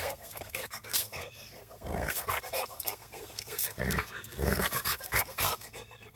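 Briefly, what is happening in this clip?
A dog panting close to the microphone.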